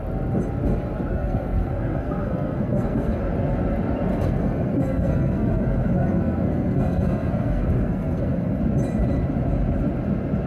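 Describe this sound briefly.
Tram running along street track.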